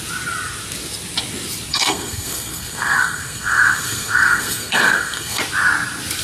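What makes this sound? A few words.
crow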